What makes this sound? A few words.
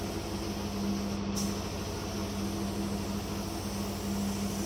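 spray gun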